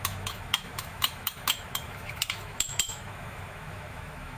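Metal spoon tapping and scraping against a small plastic bowl to knock cornflour out, about four light clicks a second; the clicks stop about three seconds in, leaving a low hum.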